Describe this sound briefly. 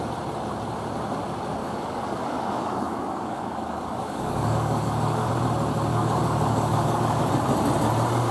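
Engine of a 1952 Bristol KSW double-decker bus running as the bus drives, with its note shifting through gear changes.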